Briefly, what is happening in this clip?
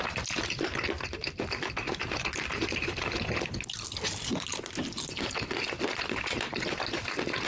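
Close-miked eating sounds: crunchy, sticky sauce-coated fried chicken being bitten and chewed.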